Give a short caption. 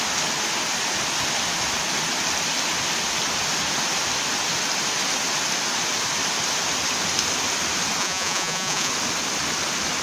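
Shallow stream running over stones in small riffles: a steady, even rush of flowing water.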